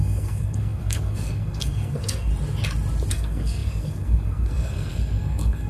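Close-miked chewing and wet mouth smacks and clicks as a mouthful of chicken fried rice is eaten, with sharp clicks several times throughout.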